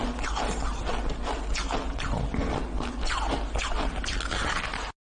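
Close-miked biting and chewing of frozen shaved ice blocks, a fast run of sharp crunches and crackles. The sound cuts out abruptly about five seconds in, comes back for half a second, then cuts out again.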